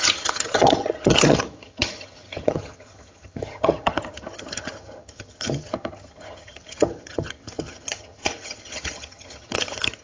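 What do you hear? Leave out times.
Packaging being unwrapped by hand.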